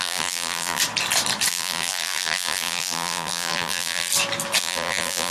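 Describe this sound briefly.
Trading card pack wrapper of 2015-16 O-Pee-Chee Platinum hockey being torn open and crinkled. A couple of light clicks of cards being handled come first.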